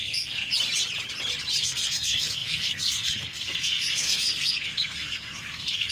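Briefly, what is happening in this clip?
Many small birds chirping together in a dense, unbroken chorus.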